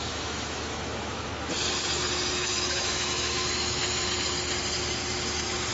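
Flux-cored arc welding: the arc strikes suddenly about one and a half seconds in, then burns with a steady hiss and a faint steady tone under it as the bead is laid.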